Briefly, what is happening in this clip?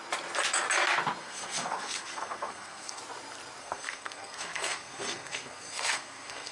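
Scattered rubbing and scraping handling noises with light clicks and taps.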